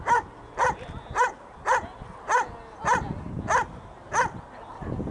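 A dog barking repeatedly in a steady, excited rhythm, about two sharp barks a second.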